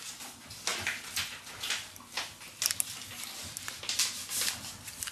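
Handling noise as the SIM tray is pushed back into a Xiaomi Mi8 Lite wrapped in clear plastic film: irregular crinkling and rustling with a few small sharp clicks, the sharpest about two and a half seconds in.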